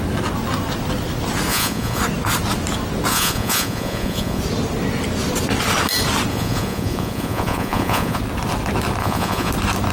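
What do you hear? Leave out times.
Hand gouge cutting into a plywood woodcut block: irregular small scraping and scratching strokes with a few sharp clicks.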